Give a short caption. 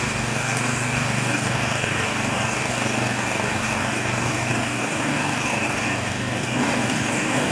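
Small engine of a Marko tiller running steadily, driving a belt-driven snow blower attachment as it clears snow.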